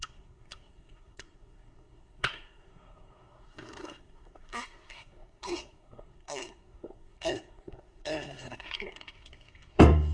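A man gulping a drink, with a run of swallows about once a second, then one loud burp about nine seconds in.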